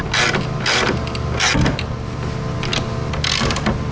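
Ratchet wrench tightening a stainless steel bolt down through a wooden deck board: four short, loud, grating creaks, one per stroke of the handle.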